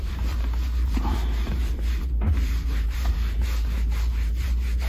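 Applicator pad rubbing thick wax polish into a wooden case lid by hand: a faint, steady rubbing with a soft tick about halfway through, over a low steady hum.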